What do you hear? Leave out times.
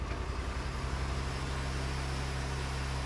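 Wood-Mizer portable band sawmill's engine idling.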